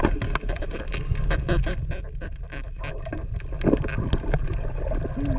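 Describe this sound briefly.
Water gurgling and bubbling as heard underwater, in wavering swells.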